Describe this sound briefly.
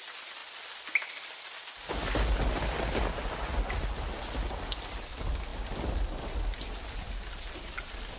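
Steady rain hiss with a few faint short high chirps.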